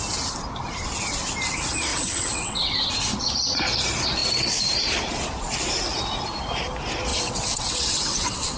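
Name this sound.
bird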